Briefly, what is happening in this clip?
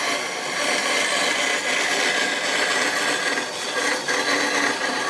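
A few sharp knocks and handling noises on a wooden board.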